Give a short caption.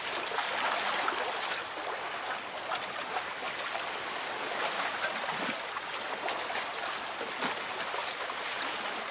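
Lake water lapping gently against a small boat's hull: a steady soft wash with small splashes now and then.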